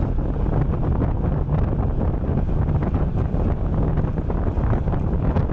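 Steady low rumble of a moving vehicle travelling along a concrete road, with wind buffeting the microphone.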